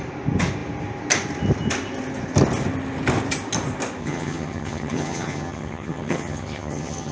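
Two coupled Calgary C-Train Siemens-Duewag U2 light rail cars standing at the platform: a steady low background with a run of sharp clicks and knocks from the cars, the loudest a little after two seconds in.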